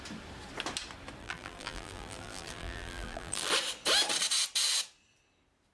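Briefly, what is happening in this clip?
Small metal clicks and scrapes of a wrench working a 9/16 nut on a Harley-Davidson Sportster's rear engine mount.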